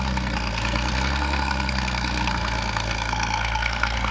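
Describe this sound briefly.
Engine of a WWII Dodge WC-54 army ambulance, a flathead straight-six, idling steadily.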